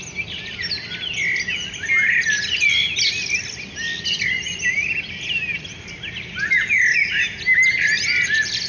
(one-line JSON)
{"title": "Plasy, Czech Republic - early morning ambience of mid-June on Lesni street", "date": "2013-06-14 05:15:00", "latitude": "49.93", "longitude": "13.37", "altitude": "372", "timezone": "Europe/Prague"}